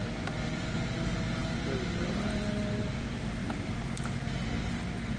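A steady low mechanical hum, like a motor running nearby, with a couple of faint clicks.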